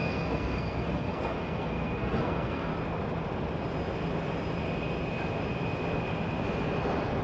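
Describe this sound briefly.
Boeing 737-800 airliner's CFM56-7B jet engines during landing and rollout on the runway: a steady, loud jet noise with a few faint high whining tones running through it.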